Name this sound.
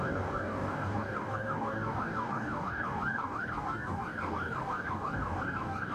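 police siren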